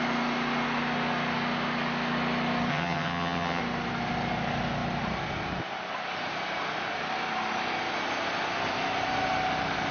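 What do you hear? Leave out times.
Semi-truck's 600-horsepower diesel engine running loud while it pulls the shed-hauler trailer.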